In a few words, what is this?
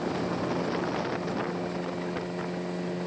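outboard motor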